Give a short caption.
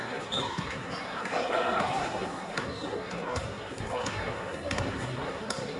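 A basketball being dribbled and bouncing on a hardwood gym floor during live play, with many voices of players and spectators echoing through the gym.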